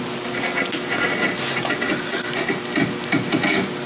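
Hand carving gouge slicing chips from a wood blank: a run of short, faint scraping cuts, with a few louder strokes near the end.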